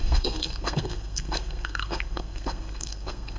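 A person chewing a mouthful of arugula and tomato salad: faint, irregular crunching and wet mouth clicks, with a louder crunch about half a second in.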